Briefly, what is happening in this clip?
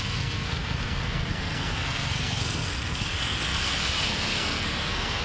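Hot oil sizzling and bubbling steadily in a large wok as fruit pieces deep-fry, over a low steady rumble.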